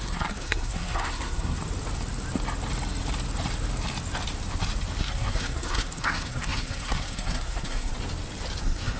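Horse trotting on sand footing: soft hoofbeats over a steady low rumble, with a constant high-pitched whine throughout.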